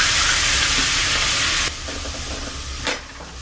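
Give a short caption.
Water sizzling hard on frozen corn kernels in a hot non-stick frying pan.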